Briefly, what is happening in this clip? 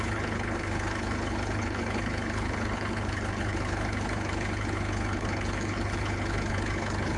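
Massey Ferguson 261 tractor's diesel engine running steadily at constant speed while driving a bush hog rotary cutter through tall grass.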